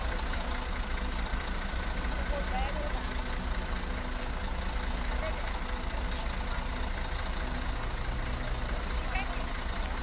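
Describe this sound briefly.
A bus engine idling with a steady low rumble.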